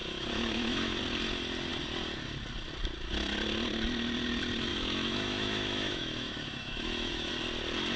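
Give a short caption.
Dirt bike engine running as it climbs a rocky gravel track, its note rising and falling with the throttle, with loose stones clattering under the tyres.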